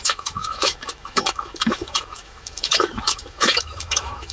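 Close-miked eating: irregular wet mouth clicks and lip smacks from chewing roast pork knuckle and sucking on orange slices, a scatter of sharp little clicks with no rhythm.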